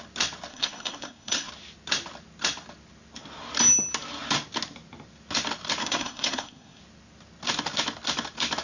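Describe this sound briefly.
Manual typewriter keys clacking in quick, irregular runs with short pauses between them.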